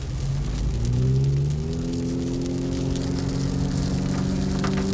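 Car engine rising in pitch as the car accelerates, then holding a steady note as it cruises, over the hiss of tyres on a wet road, heard from inside the cabin.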